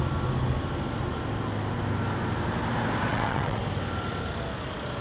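Heavy truck's diesel engine running with street traffic, a steady low hum that slowly fades.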